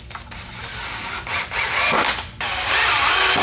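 Cordless drill/driver driving screws through steel framing connectors into two-by-four posts, the motor running in short spells, with one sharp knock about two seconds in.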